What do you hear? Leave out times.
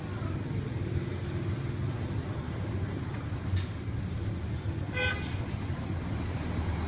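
Steady road-traffic rumble.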